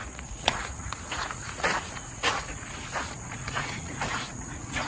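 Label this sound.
footsteps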